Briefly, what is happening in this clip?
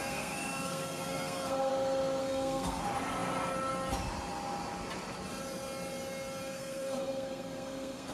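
Accurpress Advantage 130-ton CNC hydraulic press brake running.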